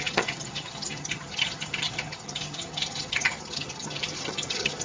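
Paneer nuggets deep-frying in hot oil: a steady sizzle thick with small crackles and pops, over a faint low hum.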